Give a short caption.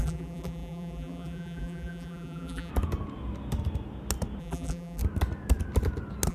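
Typing on a computer keyboard.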